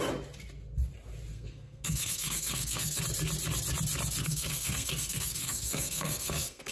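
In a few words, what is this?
sandpaper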